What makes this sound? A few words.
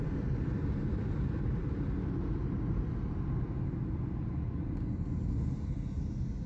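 car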